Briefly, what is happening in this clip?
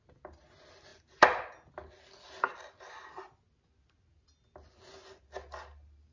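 Chef's knife slicing small tomatoes on a wooden cutting board.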